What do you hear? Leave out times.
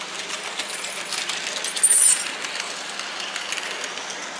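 Model steam locomotive running on the layout track.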